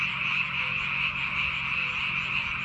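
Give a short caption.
Many frogs calling together from flooded rice paddies: a dense, steady chorus with fainter lower croaks repeating underneath.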